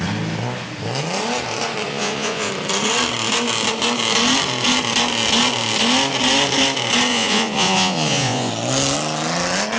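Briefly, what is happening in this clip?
Bosozoku-style modified car engines revving as the cars pull away.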